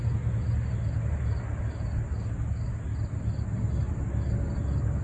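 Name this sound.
insect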